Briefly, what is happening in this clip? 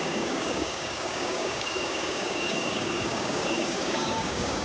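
Longboard wheels rolling fast over city street pavement.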